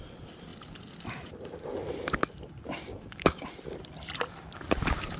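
Handling sounds of a spinnerbait being worked free of a largemouth bass's mouth: a string of sharp clicks and knocks with light rustling, the loudest click a little past the middle.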